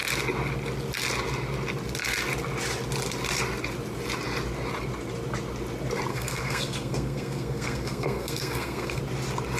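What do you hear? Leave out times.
Crisp hard-shell tacos being bitten and chewed fast, with several sharp shell crunches.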